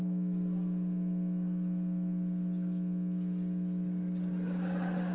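Loud, steady electrical buzz through the hall's PA system: one unchanging pitched drone that cuts in suddenly, typical of a ground-loop or cable fault in the sound system.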